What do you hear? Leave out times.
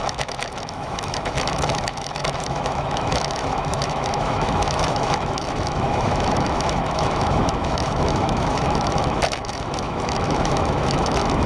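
Steady rush of wind over a bike-mounted camera's microphone, mixed with tyre and road noise from a racing road bike at speed on asphalt, with many small rattling knocks from the frame and mount.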